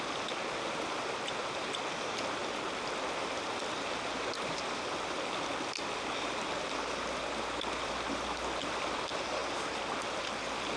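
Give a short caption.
Steady rushing of a shallow river flowing over stones, with a scattering of sharp small clicks.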